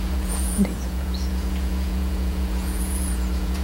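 Low steady electrical hum with no speech. A faint click comes about a second in, and two faint high-pitched warbling chirps come, one near the start and one about three seconds in.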